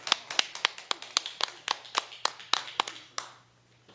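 Hand clapping in applause: single, evenly spaced claps at about four a second, fading out after about three and a half seconds.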